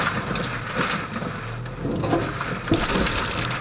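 Toyota FJ Cruiser crawling along a rough dirt trail, heard from inside the cabin. Its engine runs low under a steady clatter of rattles, clinks and knocks from the body and loose items, with a sharp knock about three seconds in.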